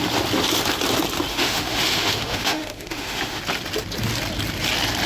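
Plastic zip-lock bag of small toys crinkling and rustling as it is picked up and handled, with irregular sharp crackles and a louder crackle about halfway through.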